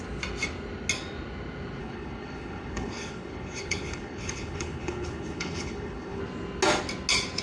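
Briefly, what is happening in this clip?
Knife and metal cake server clinking and scraping against a metal plate as a cake is cut and a slice lifted out. Scattered light clicks.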